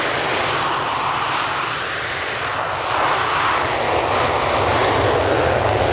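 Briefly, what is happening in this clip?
F-16 Fighting Falcon jet engines (Pratt & Whitney F100 turbofans).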